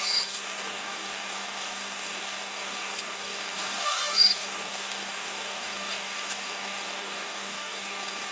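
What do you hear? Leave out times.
Table saw running steadily.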